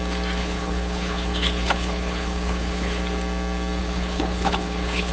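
Steady electrical mains hum, a low buzz that holds unchanged, with a few faint clicks about one and a half seconds in and again near the end.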